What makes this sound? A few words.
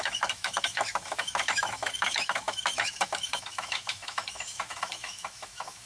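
wooden hammers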